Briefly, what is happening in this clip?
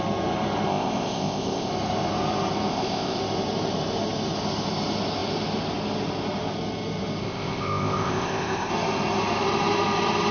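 Neato robot vacuum running on carpet in spot cleaning mode: a steady whir of its suction and brush with a constant hum. It gently swells and fades as the robot crisscrosses the spot.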